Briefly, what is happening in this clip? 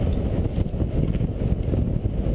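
Wind rushing over the microphone of a camera worn by a skier heading downhill on snow.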